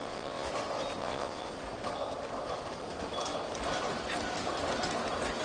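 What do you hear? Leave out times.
Toy Christmas steam train running on its floor track as the locomotive and cars pass close by: a steady motor and wheel running noise with occasional light clicks over the rails.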